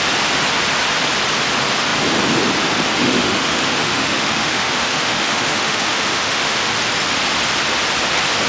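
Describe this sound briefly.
Steady rain with two rolls of thunder.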